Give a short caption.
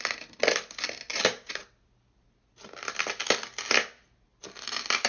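Dry beach sand crunching loudly as a metal tool presses and drags through it on sandpaper.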